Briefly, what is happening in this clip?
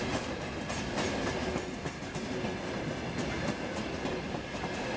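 Freight train wagons rolling past close by: a steady loud rumble of steel wheels with rapid clickety-clack as the bogies cross the rail joints, and a thin steady high ringing tone over it.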